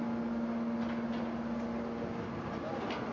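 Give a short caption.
Hydraulic metal scrap baler's power unit running: a steady mechanical hum from the motor and hydraulic pump, its higher tones shifting now and then, with occasional knocks.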